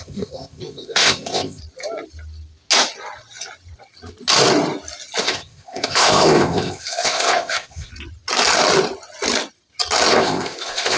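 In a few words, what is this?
shovel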